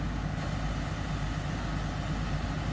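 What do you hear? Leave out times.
Diesel engines of heavy construction machinery, crawler cranes and an excavator, running with a steady low drone.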